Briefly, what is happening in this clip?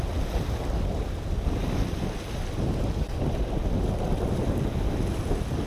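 Wind buffeting the microphone, with small waves washing over rocks at the water's edge.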